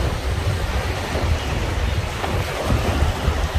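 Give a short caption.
Sea surf washing over and around coastal rocks: a steady, continuous rushing wash with a low rumble, with no single wave crash standing out.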